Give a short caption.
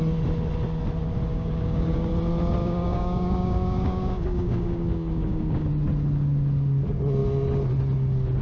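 Sport motorcycle engine running at steady cruising revs under heavy wind and road noise.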